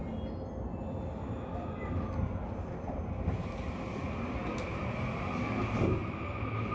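Running sound of a JR East E235 series Yamanote Line motor car with a Toshiba SiC-VVVF inverter: wheels rumbling on the rails, slowly growing louder. About halfway in, the traction motors' steady high whine sets in.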